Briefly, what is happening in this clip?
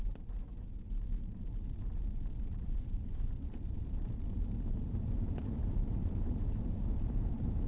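Cabin rumble of an Airbus A340-600 on its landing roll: a loud, steady low rumble of the engines and the rolling airframe.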